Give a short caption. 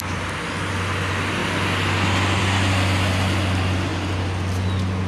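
A small yellow school bus driving past.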